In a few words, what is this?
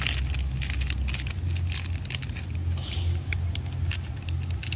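hum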